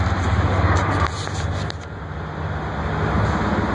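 Steady low mechanical hum under a broad background noise, with two sharp clicks a little over a second and about two seconds in.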